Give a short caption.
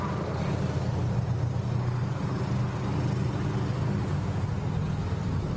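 An engine idling steadily, a low, even rumble with no change in speed.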